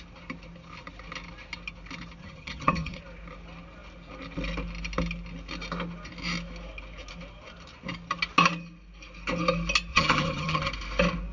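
Knocks, clicks and rubbing from people handling the parked race car's cockpit and window opening close to the in-car camera, busiest near the end, over a low steady hum.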